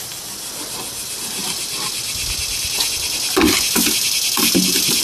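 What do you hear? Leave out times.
Wooden beehive boxes being handled.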